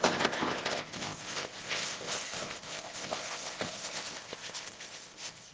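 A plastic sledge scraping and hissing over snow as it is dragged on a rope, with footsteps crunching in the snow. The sound fades near the end.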